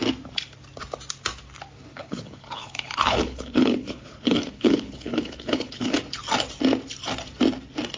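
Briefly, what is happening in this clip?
Close-up crunching of hard ice being bitten and chewed: a fast, irregular run of crisp cracks and grinding.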